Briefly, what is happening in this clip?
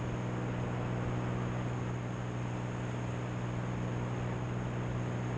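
Light propeller aircraft's engine and propeller droning steadily in cruise flight, a constant low hum with rushing air and wind buffeting on a wing-mounted microphone.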